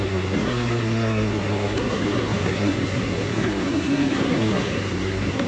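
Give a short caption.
BMW R 1200 GS boxer-twin engine pulling the motorcycle along a dirt trail. Its revs rise and drop several times with throttle and gear changes.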